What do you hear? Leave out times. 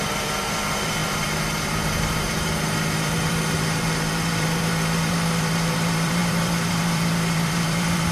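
Mercedes W12 Formula One car's 1.6-litre turbocharged V6 hybrid engine, heard from the onboard camera, running steadily.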